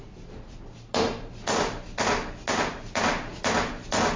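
Hammer blows on the carriage of a 1950 LeBlond Regal 17-inch lathe. The strikes are sharp and steady, about two a second, starting about half a second in, knocking the stuck carriage to free it from its channel.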